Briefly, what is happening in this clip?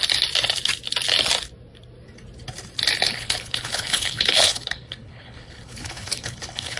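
Snap-off utility knife blade scraping and shaving a crumbly bar of soap, giving crackly, crunchy scrapes.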